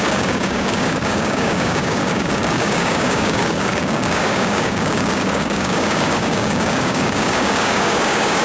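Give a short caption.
A daytime fireworks barrage of firecrackers going off in rapid, unbroken succession, so fast that the bangs run together into a steady loud rattle.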